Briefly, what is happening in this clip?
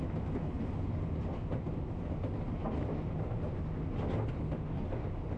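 Train running: a steady rumble with a low hum and scattered faint clicks.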